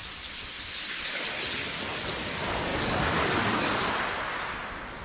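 Surf: a wave washing in, swelling steadily to a peak about three seconds in and then falling away.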